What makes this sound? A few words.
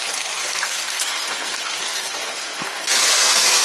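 waterfall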